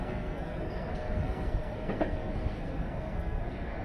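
Electric train running along the tracks at a distance: a steady rumble of wheels on rail with a faint steady whine, and a single clack about two seconds in.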